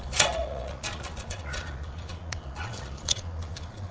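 A few light clicks and taps as the wires of a stripped UF cable and needle-nose pliers are handled, over a low steady rumble. A short wavering chirp comes about half a second in.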